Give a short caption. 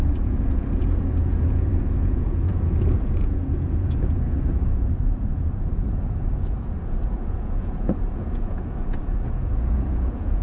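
Car driving through city streets, heard from inside the cabin.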